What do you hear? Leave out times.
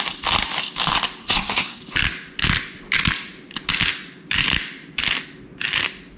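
Hand-twisted spice grinder grinding seasoning, black pepper among it, over a bowl of raw eggs.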